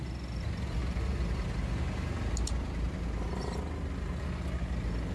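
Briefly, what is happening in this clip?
Truck engine running low and steady in slow traffic, heard from inside the cab.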